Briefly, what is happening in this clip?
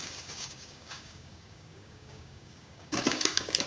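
Stainless steel mixing bowl set down and shifted on a kitchen counter.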